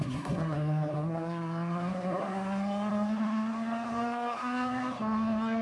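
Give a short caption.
BMW E30 M3 rally car's four-cylinder engine driven hard past the roadside.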